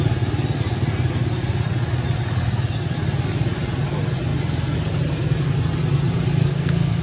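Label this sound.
vehicle engine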